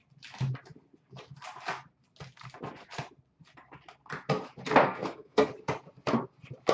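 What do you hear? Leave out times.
Upper Deck hockey card packs being torn open and the cards shuffled and handled.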